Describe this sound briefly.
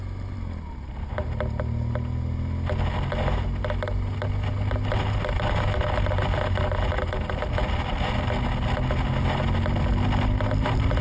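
BMW R1200GS boxer-twin engine running steadily under way, its pitch rising briefly a few times as it accelerates. Heavy wind rush and crackling buffeting on the helmet camera's microphone are louder than the engine for much of the time.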